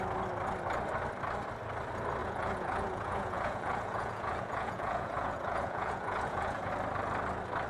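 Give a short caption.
Tractor engine running steadily, heard from inside the cab, while it drives a bale wrapper wrapping a round bale.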